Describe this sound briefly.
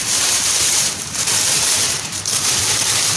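Large clear plastic fish-shipping bag crinkling and rustling in uneven bursts as it is pulled down over a bonsai and gathered around the pot.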